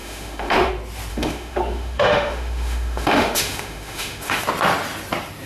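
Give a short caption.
Front fork of a Yamaha WR250F being pumped by hand.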